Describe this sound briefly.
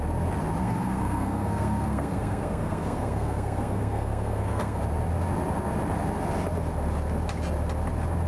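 Detroit Diesel 8V71 two-stroke V8 of a 1972 Flxible New Look bus running as the bus drives, heard from inside the cabin: a steady low drone whose higher note shifts pitch a couple of times.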